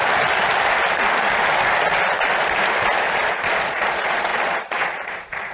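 Audience applauding, the clapping thinning out and fading away near the end.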